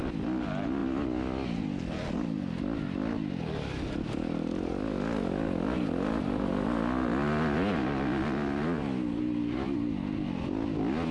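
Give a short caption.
Off-road dirt bike engines revving up and down continuously as the throttle is worked, their pitch rising and falling without a break.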